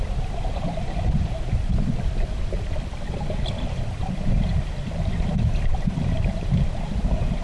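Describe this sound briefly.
Underwater ambience heard through a submerged camera housing: an uneven, muffled low rumble and gurgle of water moving around the housing as a spearfisher swims.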